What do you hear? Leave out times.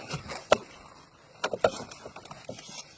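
Irregular knocks and clatter as a fishing net full of fish is hauled into a wooden boat.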